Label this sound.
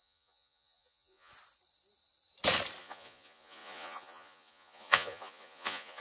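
knocking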